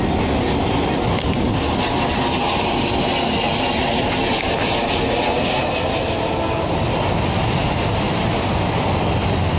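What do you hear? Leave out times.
Diesel-hauled freight train rolling past and moving off: steady locomotive engine and wheel-on-rail noise from the freight cars.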